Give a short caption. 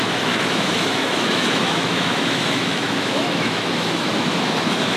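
Wind buffeting the microphone over choppy surf and breaking waves, with a faint, steady low hum of a sportfishing boat's engines running through the rough water.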